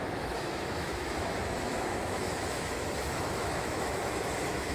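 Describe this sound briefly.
Coupled E5-series and E6-series Shinkansen trainset moving past along the platform: a steady rumble and rush of wheels and air, growing slightly louder, echoing in the underground station.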